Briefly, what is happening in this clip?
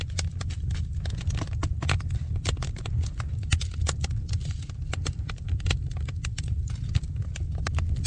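Wood fire burning in a clay-and-stone fireplace, crackling with many sharp pops and snaps over a low steady rumble.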